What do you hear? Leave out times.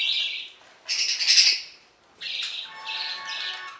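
Budgerigar calling: harsh, raspy calls repeated rapidly and almost without pause, mixed with a few softer rising-and-falling whistled notes.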